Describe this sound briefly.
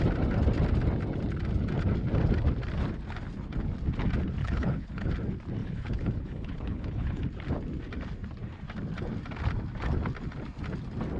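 Mountain bike descending a rocky trail: wind buffeting the helmet-mounted microphone over a constant clatter of tyres and frame jolting across loose stones.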